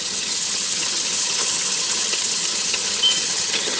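Hot oil sizzling hard as wet black-eyed peas go into the pot with the sautéed vegetables and ham: the water on them hitting the oil. The sizzling jumps up suddenly at the start and then holds steady.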